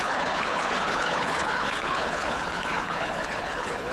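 A large audience laughing together, loudest at the start and slowly dying down.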